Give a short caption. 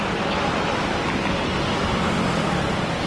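Loud, steady jet engine noise of a Boeing 737-800 airliner that has just landed.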